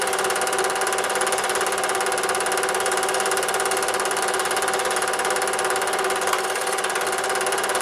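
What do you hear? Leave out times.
Cine film projector running: a steady mechanical whirr with several constant tones, including a high whine, unchanging throughout.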